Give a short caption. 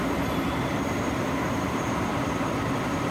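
Kung Hsing FLL100 blown-film extrusion line running on LDPE: a steady, loud machine noise of drive motors and cooling air, with several constant hum and whine tones held throughout.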